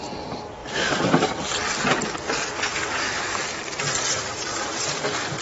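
Rustling and crackling of harvested elephant garlic plants, their leafy stalks brushing and crumpling as they are piled into a loader bucket, starting about half a second in.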